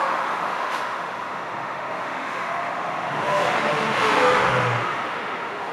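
An engine running, swelling over a couple of seconds to its loudest about four and a half seconds in, then fading away.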